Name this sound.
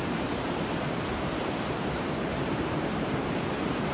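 ocean waves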